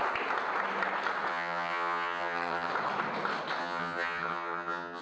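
A group of guests applauding, many hands clapping together, the clapping dying away near the end.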